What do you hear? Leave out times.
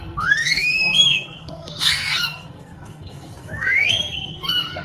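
Monkeys calling.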